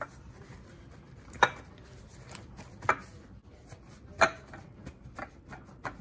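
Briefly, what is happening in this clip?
Gloved hands patting halves of a raw salmon head dry with kitchen paper on a china plate: faint rustling broken by irregular sharp clicks and taps.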